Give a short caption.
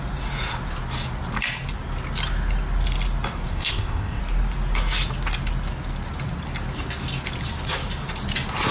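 Close-up chewing and wet mouth sounds of eating fish and rice, with frequent short clicks of wooden chopsticks against a ceramic bowl, over a low steady hum.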